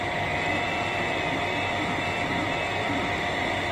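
FDM 3D printer running mid-print: a steady whir from its cooling fans, with short faint whines from the stepper motors as the print head moves.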